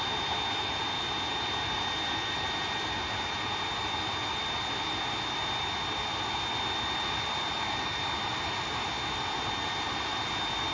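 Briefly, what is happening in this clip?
General Electric CF6 turbofan on an Airbus A330-300 running steadily at ground idle with a high whine over a rushing roar.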